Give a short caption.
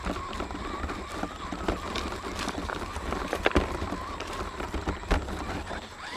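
RC rock crawler's motor and drivetrain whining as it crawls over loose creek rocks, with the tyres and chassis clattering and knocking on the stones.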